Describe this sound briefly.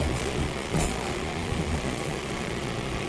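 Forklift running with a steady mechanical hum and low rumble while it carries a load of cartons.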